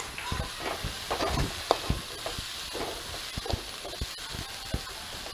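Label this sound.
frying onions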